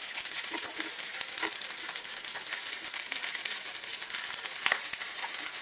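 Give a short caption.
Chicken pieces shallow-frying in hot oil in a pan: a steady sizzle with scattered small crackles and pops as the pieces, browned on one side, are turned to brown the other.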